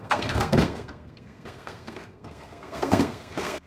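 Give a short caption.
A house's front door being shut as a large cardboard box is carried in, with a few knocks and scuffs from the door and the box.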